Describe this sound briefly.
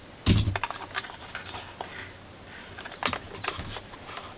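Handling noises of an LED floodlight and its mains cable on a workbench: scattered clicks, taps and knocks as the lamp and its metal bracket are moved.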